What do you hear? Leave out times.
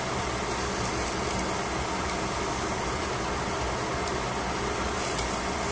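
Vegetables sizzling and steaming in a covered frying pan, a steady hiss with a few faint crackles.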